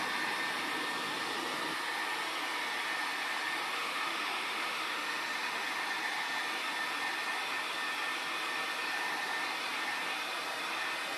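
Hair dryer switched on and running steadily: an even rush of air with a faint, steady whine in it, blowing on freshly brushed acrylic paint to dry it.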